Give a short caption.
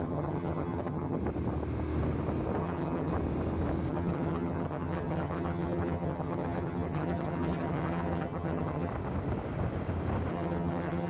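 Wind rushing over the microphone of a moving cruiser motorcycle, steady and loud, with the motorcycle's engine running underneath as a low hum.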